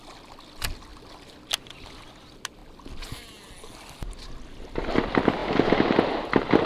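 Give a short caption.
A few sharp clicks.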